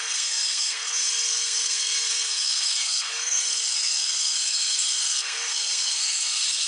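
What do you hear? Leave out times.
Electric angle grinder grinding down weld on a steel go-kart spindle: a loud scraping hiss over the motor's steady whine, which dips and recovers several times as the disc is pressed into the metal.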